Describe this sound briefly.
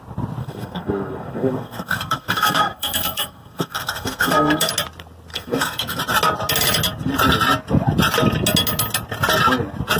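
Irregular metallic clicks and clinks of a steel C-frame ball joint press and its adapters being handled and seated against the steering knuckle.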